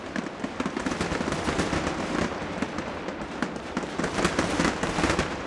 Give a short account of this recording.
Fireworks ricocheting off of the concrete walls of the Federal Court House. Recorded with a Marantz PMD661 and a pair of DPA 4060s